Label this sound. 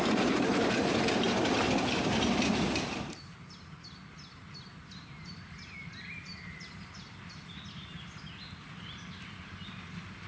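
steam train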